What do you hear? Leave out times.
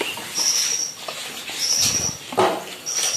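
Close-miked eating sounds: chewing, lip-smacking and fingers working rice and curry, in irregular clicks and smacks.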